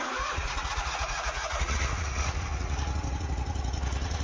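A high-pressure drain jetter's engine starting. It catches about half a second in and then runs with a steady low beat.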